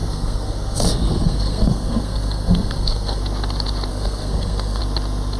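Light clicks and taps of objects being handled, with a sharp knock about half a second in and a duller one just after, over a steady low electrical hum.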